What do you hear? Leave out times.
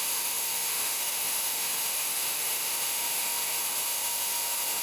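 Band sawmill running, its blade sawing lengthwise through a teak log on the carriage with a steady, dense noise.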